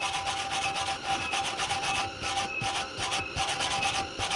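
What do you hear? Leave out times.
A flat stick of wood rubbed rapidly back and forth across a fresh weld bead on a rusty square steel tube, making a dry scraping.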